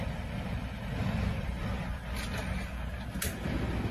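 Police SUV idling at the curb, a steady low rumble, with one sharp click about three and a half seconds in.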